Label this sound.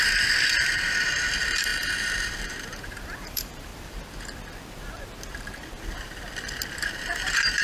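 zipline trolley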